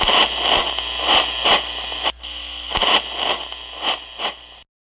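Radio-style static with a low hum and irregular crackling pops, about two or three a second, cutting off suddenly near the end.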